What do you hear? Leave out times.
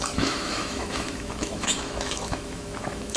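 A person chewing food close to the microphone, with soft, irregular mouth clicks and smacks.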